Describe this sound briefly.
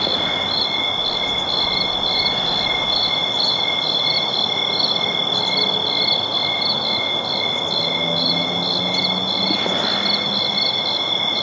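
Night insect chorus, crickets.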